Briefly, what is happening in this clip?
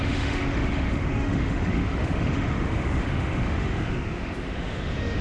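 Motorcycle engine running while riding, its pitch rising and falling as the throttle changes.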